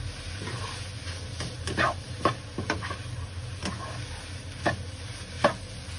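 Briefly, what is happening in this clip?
A spatula stirring and tossing fermented pork and egg in a wok.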